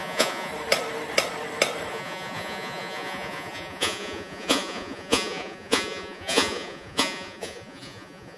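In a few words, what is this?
hammer on rim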